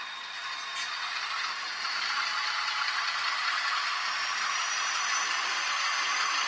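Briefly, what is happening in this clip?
HO-scale model diesel locomotives running past close by on the layout track, giving a rattling, clattering running noise with a steady high whine.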